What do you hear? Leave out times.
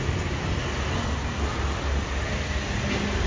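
Steady low rumble of street traffic.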